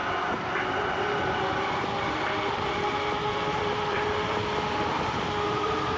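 Nanrobot LS7+ electric scooter riding at speed: a steady whine of several held tones from the hub motors over loud wind and road noise.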